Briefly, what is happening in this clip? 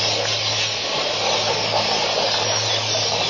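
Steady hiss.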